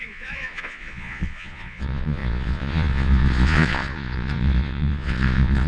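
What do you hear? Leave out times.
Strong wind buffeting the microphone on a paddled kayak in rough, choppy sea, with water slapping and splashing at the hull and paddle blades.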